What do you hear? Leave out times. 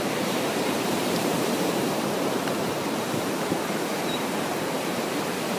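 Steady wash of sea surf.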